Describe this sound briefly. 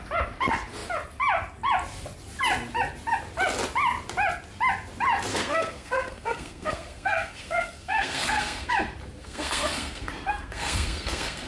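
Newborn puppies squeaking and whimpering while nursing.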